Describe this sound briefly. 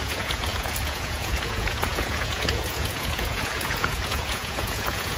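Steady rainfall, a constant hiss of rain with many individual drops ticking sharply close by.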